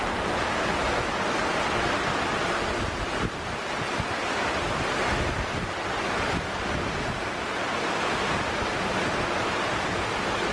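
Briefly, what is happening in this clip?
Squall wind gusting over the microphone in a sailboat's cockpit, over a continuous hiss of rain and breaking seas.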